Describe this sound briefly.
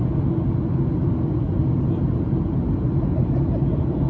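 Steady cabin noise of a Boeing 737-900ER in flight during descent: a constant deep rush of engine and airflow noise heard from inside the passenger cabin.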